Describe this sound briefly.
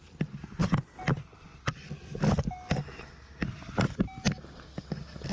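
Handling noise from a camera jostled against plastic bags, paper and clothing.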